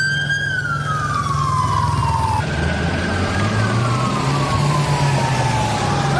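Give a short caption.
Several police sirens wailing together, slightly out of step.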